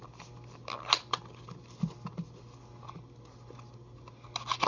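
Scattered plastic clicks and crinkles of a new 2x2 speedcube being unpacked from its box, with a cluster of clicks about a second in and another just before the end.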